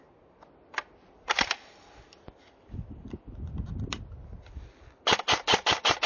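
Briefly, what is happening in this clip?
Airsoft guns firing: scattered single shots.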